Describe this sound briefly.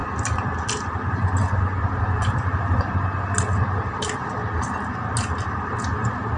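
Flaky egg tart pastry crust being broken apart with fingers and eaten: scattered small crackles and clicks.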